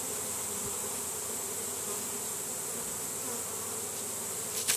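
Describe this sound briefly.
Steady, dense buzzing of a honey bee swarm as the bees mass on the ground and march into a hive box, drawn in by Nasanov pheromone.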